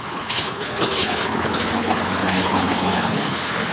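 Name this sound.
background noise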